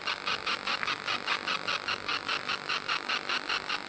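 A small hand tool rubbing on wood in quick, even back-and-forth strokes, about eight a second: scraping or filing the inside of the carved arc in a timber block.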